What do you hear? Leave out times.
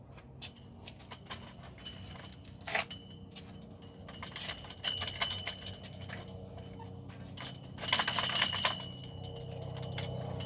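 Scattered clicks, taps and scrapes of hands and tools handling a replacement windshield on a stand.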